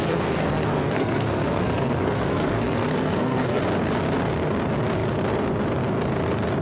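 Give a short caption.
Ariane 5 ECA rocket in ascent: the steady, loud rumble of its two solid rocket boosters and cryogenic Vulcain main-stage engine burning together.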